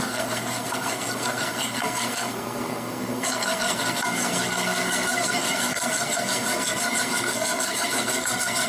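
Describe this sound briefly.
Euler's Disk spinning and rolling on its mirror base, a fast continuous whirring rattle of the metal disk's edge against the glass.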